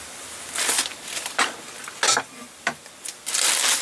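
A few sharp knocks and clicks of things being handled on a bench, then, from about three and a half seconds in, a plastic bag crinkling as it is handled.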